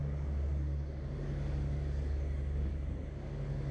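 Sportfishing charter boat under way at speed: its engines make a steady low drone over the rush of the churning wake.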